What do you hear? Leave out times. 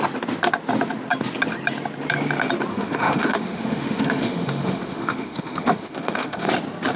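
Small metal clicks, knocks and rattles of a hurricane lantern's parts being handled and fitted together: the wire bail, the perforated globe cage and the top cap.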